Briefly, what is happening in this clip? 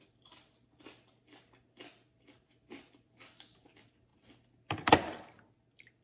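A person chewing and crunching raw vegetables and green papaya salad close to the microphone.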